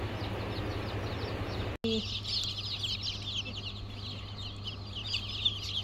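A steady machine hum with faint peeping, then, from a cut about two seconds in, a crate of newly hatched chicks peeping constantly, many short falling chirps overlapping.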